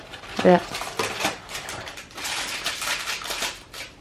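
Small clear plastic parts bag and cardboard advent-calendar box being handled, rustling and crinkling in a quick run of small crackles.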